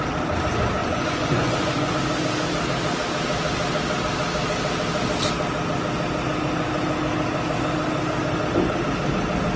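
Machinery running steadily: an even mechanical hum holding a few steady tones, with one sharp click about five and a half seconds in.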